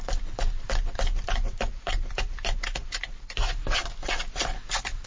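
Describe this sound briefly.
A spoon stirring and scraping inside a metal camping mug, a quick run of clicks and scrapes as powdered mix is worked into a batter.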